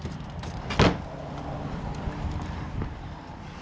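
A plastic truck grille being picked up and handled, with one sharp knock about a second in and lighter clicks after. A steady low hum runs underneath.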